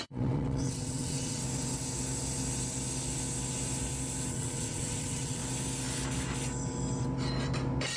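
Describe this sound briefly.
Handheld laser welder working on stainless steel.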